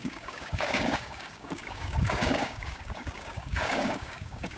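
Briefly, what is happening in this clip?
Muddy water being bailed out of a shallow ditch with a plastic bucket.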